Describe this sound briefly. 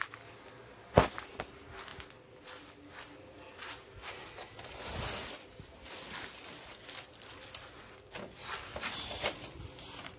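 Handling of a folding aluminium picnic table's metal frame: scattered clicks and knocks from its legs and braces, with shuffling noises between them.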